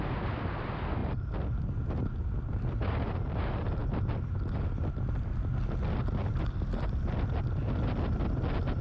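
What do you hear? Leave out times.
Loud, steady wind rush on the microphone of a camera mounted on a road bike at race speed, about 25 to 28 mph.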